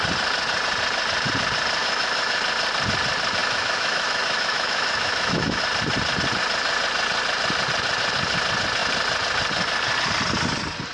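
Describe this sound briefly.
A 2010 Hyundai iMax van's 2.5-litre four-cylinder turbo-diesel engine idling steadily, heard up close in the open engine bay, with scattered low thumps.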